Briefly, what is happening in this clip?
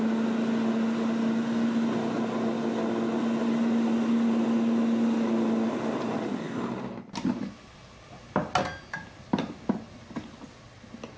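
Countertop food processor motor running steadily, grinding soaked bulgur wheat and ground beef into kibbeh dough.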